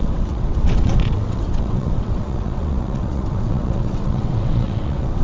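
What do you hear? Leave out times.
A car driving along a highway, heard from inside the cabin.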